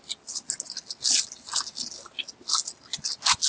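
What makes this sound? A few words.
plastic bag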